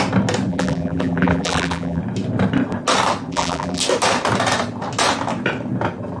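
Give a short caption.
Glass marbles rolling down a wavy-grooved wooden marble-run track with a steady rumble, clicking and clacking against each other and against a plastic toy airplane's cargo hold.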